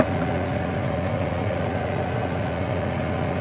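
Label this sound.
pot lid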